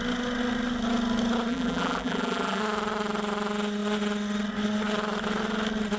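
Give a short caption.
Kawasaki Ninja 1000's inline-four engine running steadily at highway cruising speed.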